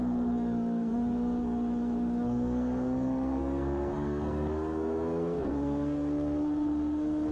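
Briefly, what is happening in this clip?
A 2019 Aprilia Tuono V4 1100 Factory's V4 engine under hard acceleration on track. Its pitch climbs.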